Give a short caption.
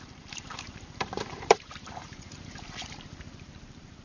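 Muddy water splashing and sloshing as a person scoops and works a shallow puddle with a plastic bowl and bare hands.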